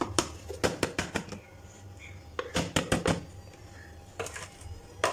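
Metal spoon tapping and scraping against a bowl as flour is knocked out of it into a tub of minced chicken. There is a quick run of taps at the start, another cluster about three seconds in, and one more tap near the end.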